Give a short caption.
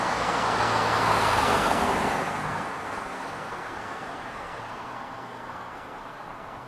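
A motor vehicle approaching and passing close by on the street.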